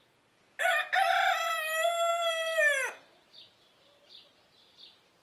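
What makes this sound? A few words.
rooster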